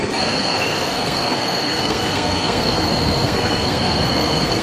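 Insects droning steadily in one high, even tone over a faint background hiss.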